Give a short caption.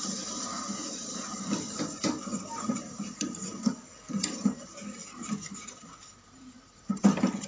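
Wire whisk stirring caramel sauce and milk in a stainless steel saucepan, the wires scraping and clinking irregularly against the pan.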